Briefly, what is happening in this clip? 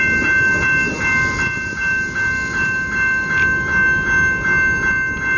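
Grade-crossing warning bells ringing in a steady repeating pattern while a Siemens S700 light-rail tram rolls through the crossing.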